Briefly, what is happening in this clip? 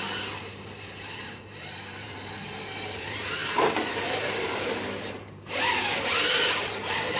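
FTX Banzai 4WD RC drift car's brushed electric motor whining in throttle bursts, its pitch rising and falling as it speeds up and slows, with tyre and drivetrain noise on block paving. The sound drops out briefly several times when the throttle is released.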